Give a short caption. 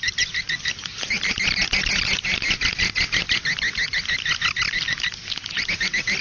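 Swiftlet lure-call recording: many swiftlets chattering in fast, high twittering trills, dense and unbroken. It is the 'outside' call played at a swiftlet house to draw passing birds in.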